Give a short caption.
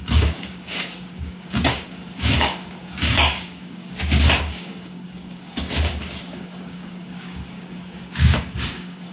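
Kitchen knife chopping a whole onion on a cutting board.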